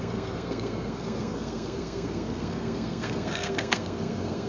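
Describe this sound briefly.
Two cats eating sardines in tomato sauce from a tray: wet chewing, smacking and licking with scattered small clicks.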